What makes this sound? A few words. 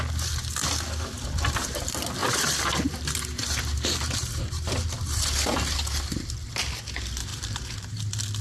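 pruning shears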